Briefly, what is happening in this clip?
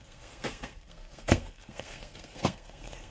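Shop background noise with a few scattered sharp clicks or knocks, four in all.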